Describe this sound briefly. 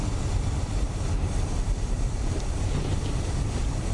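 Steady low rumble of a car's engine and tyres on a snow-covered road, heard inside the cabin.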